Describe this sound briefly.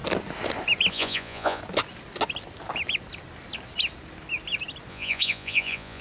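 Young turkey poults peeping: a steady stream of short, high chirps from several chicks.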